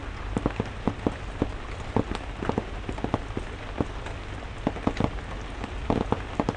berlin, sanderstraße: vor restaurant - the city, the country & me: in front of greek restaurant
under the awning of the restaurant
the city, the country & me: june 5, 2012
99 facets of rain
Berlin, Germany, 5 June 2012